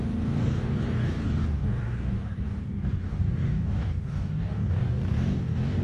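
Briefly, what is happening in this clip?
ATV engine revving up and down under throttle while riding, its pitch rising and falling over and over.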